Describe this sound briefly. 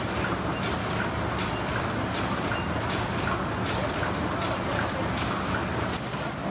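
ZSL-31 open-cam paper cup forming machine running: a steady mechanical clatter of rapid ticks.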